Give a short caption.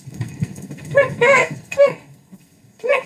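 A dog giving about five short, high whines or yips.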